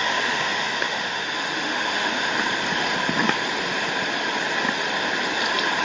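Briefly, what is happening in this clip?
Mountain stream rushing over rocks: a steady rushing of water.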